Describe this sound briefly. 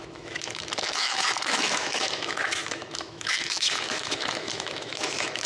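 A trading-card pack wrapper being torn open and crinkled by hand.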